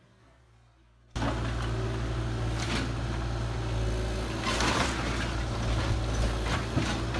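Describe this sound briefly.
Kubota mini excavator's diesel engine running steadily, with repeated crashes and clatter of brick and wood debris falling and being dragged as the machine pulls down a house.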